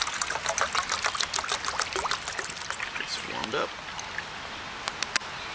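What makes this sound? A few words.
pouring water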